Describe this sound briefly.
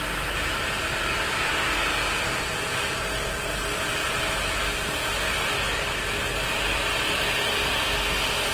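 Three-spindle CNC wood lathe turning wooden chair legs: a steady hiss of the cutters shaving the spinning wood over the machine's hum.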